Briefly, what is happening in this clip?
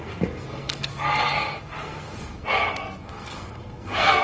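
A man breathing hard, winded after a fistfight.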